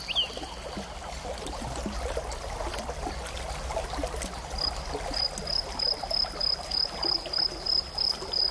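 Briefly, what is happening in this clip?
Garden ambience of steadily trickling water with small birds calling.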